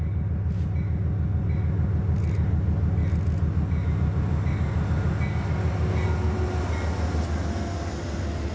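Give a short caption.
Amtrak passenger train approaching and passing.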